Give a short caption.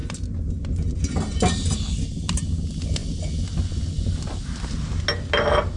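Metal clanks, knocks and clinks from working a small cast-iron wood stove: the round cooktop lid lifted off with its lifter and an enamel coffee pot set down in the opening. A steady low rumble runs underneath.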